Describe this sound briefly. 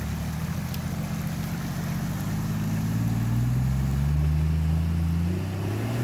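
Off-road 4x4 engine revving.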